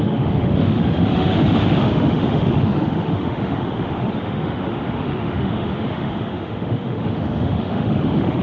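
Surf breaking on a sand and rock beach, a steady roar with one swell about one and a half seconds in, mixed with wind buffeting the microphone. No cattle calls are heard.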